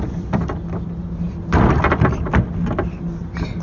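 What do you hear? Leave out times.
Children's feet running and jumping on a slatted wooden walkway: a string of knocks and thuds.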